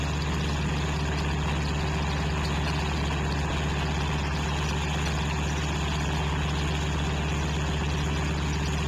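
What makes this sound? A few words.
aircraft engine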